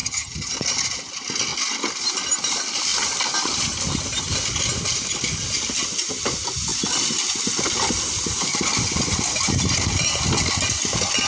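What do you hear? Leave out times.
Horse-drawn hay rake working through dry hay: a steady rustling hiss of tines sweeping the hay, with rattling clicks from the rake's metal frame and the thud of the horses' hooves.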